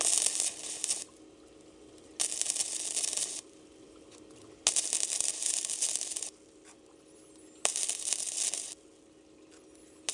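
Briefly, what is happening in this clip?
Electric arc welding in short runs.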